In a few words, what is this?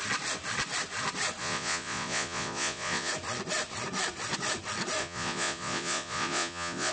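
hand saw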